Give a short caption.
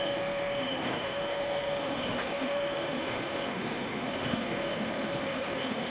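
Wet-extraction upholstery cleaner ("steam vacuum") running, its suction drawing through the hand tool as it is worked over a mattress: a steady rushing noise with a constant whine.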